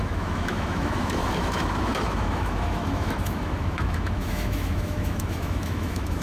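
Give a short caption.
Shop ambience: a steady low hum with a few light clicks and knocks scattered through.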